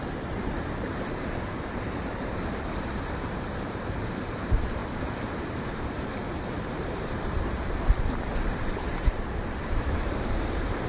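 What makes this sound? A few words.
river rapids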